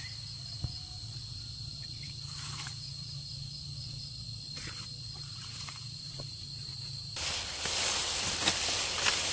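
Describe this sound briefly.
A steady, high insect trill over outdoor ambience, with scattered short knocks and rustles.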